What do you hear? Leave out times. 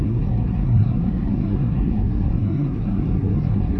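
Steady cabin rumble of a Boeing 777-300ER in flight, heard from a window seat behind the wing: the two GE90-115B engines and the airflow over the fuselage make an even low roar, with a faint steady hum above it.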